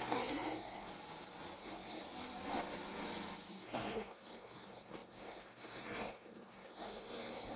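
Paddle feed mixer running on its 1.5 hp electric motor, the blades churning powdery feed mash: a loud, steady hiss with a faint steady hum beneath it, dipping briefly about five and a half seconds in.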